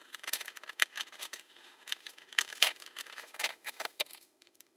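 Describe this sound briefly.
Toy packaging being handled and opened: irregular crinkling of clear plastic and cardboard with many sharp clicks, over a faint steady hum.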